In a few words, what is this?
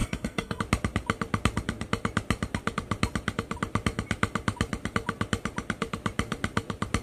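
drum practice pad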